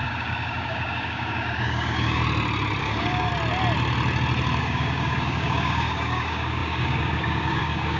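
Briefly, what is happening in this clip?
Tractor diesel engines pulling hard: a Mahindra 365 DI 4WD mini tractor on tow ropes hauls a Massey Ferguson 7235 and its loaded trolley out of the soft ground where it is stuck.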